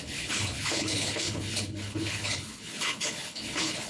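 Whiteboard eraser rubbing across a whiteboard in a series of quick wiping strokes, about two a second.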